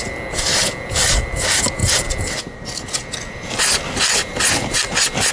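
Water and air sputtering from the ports of a six-port drip irrigation manifold as the new line is flushed in a flow test. Short, irregular hissing spurts that come quicker and louder in the last two seconds.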